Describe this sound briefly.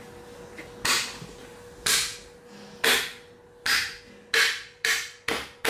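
A fist striking 3D-printed PLA turntable segments, knocking their tight press-fit dovetail joints into place.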